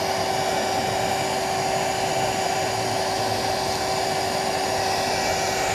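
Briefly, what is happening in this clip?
Hand-held hair dryer running steadily, air rushing out with a constant hum from its fan motor.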